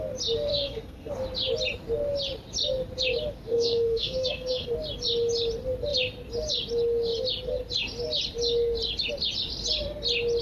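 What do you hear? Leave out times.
Songbirds chirping in quick, rapid falling notes.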